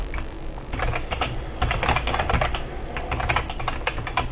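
Typing on a computer keyboard: a fast, irregular run of keystrokes.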